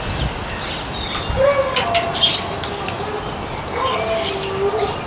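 Wind chimes ringing, with a few bird chirps.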